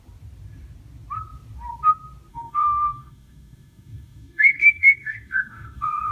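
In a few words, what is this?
parrot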